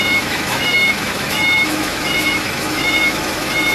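A vehicle backup alarm beeps in a steady series, about one beep every two-thirds of a second. Underneath it the engine of a small pneumatic-tyre road roller runs as the roller moves up onto a flatbed truck.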